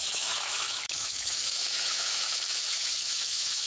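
Pangas fish steaks frying in hot mustard oil: a loud, steady sizzle.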